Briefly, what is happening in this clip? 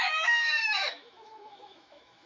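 Gamecocks crowing one after another.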